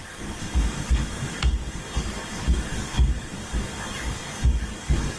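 Dull, deep thumps at irregular intervals, about one or two a second, with a single sharp click about one and a half seconds in.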